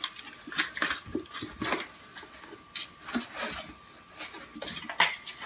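A kitten scrambling over and into a cardboard box: irregular scratches, rustles and light knocks of claws and paws on the cardboard.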